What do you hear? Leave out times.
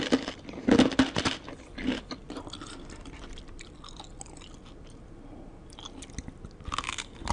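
Close-miked eating: bites and crunchy chewing of toasted garlic bread topped with tomato sauce and egg. The crunching comes in bursts, with quieter chewing between.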